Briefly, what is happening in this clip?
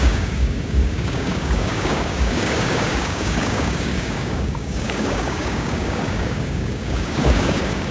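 Ocean surf.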